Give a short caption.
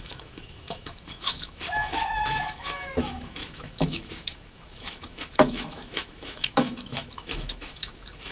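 Close eating sounds: chewing, lip smacks and fingers working rice on a brass plate, heard as scattered short clicks throughout.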